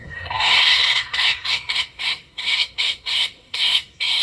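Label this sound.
animal call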